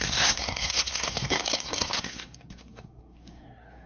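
Baseball card pack's wrapper being torn open and crinkled: a dense crackling rustle for about two seconds, then it stops and goes quiet.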